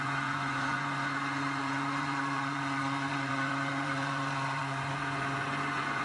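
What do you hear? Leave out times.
Vintage lathe running while a 15.5 mm tapered drill bit is fed from the tailstock into the spinning workpiece: a loud, steady drilling sound.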